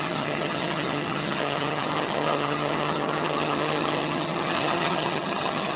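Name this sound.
airliner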